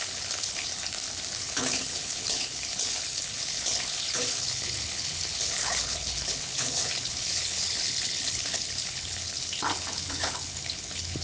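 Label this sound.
frying food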